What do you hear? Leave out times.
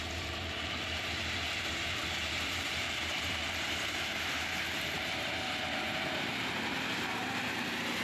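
Kershaw ballast regulator's diesel engine running as the machine travels past along the track, with a steady rushing noise of ballast stone being pushed and spread by its plows.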